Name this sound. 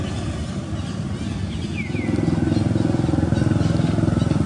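engine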